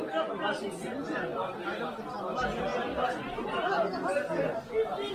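Market crowd chatter: many voices talking at once among shoppers and stallholders, steady throughout, with no single voice standing out.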